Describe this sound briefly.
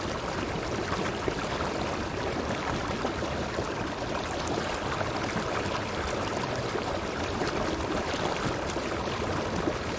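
Mountain stream tumbling over boulders in a small cascade into a rock pool: a steady rush and splash of water.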